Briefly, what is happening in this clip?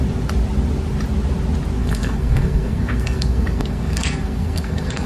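Close-up chewing and biting of a chocolate-coated snack, with small scattered clicks and crackles from its plastic wrapper, over a steady low hum.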